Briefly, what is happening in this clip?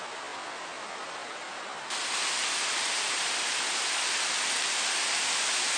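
Water spilling over a dam's curved concrete overflow weirs and falling in thin sheets into the pool below: a steady rushing hiss.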